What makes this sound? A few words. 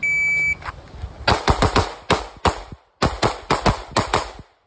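pistol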